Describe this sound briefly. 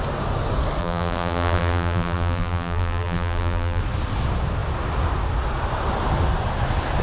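Wind buffeting a GoPro's microphone while cycling.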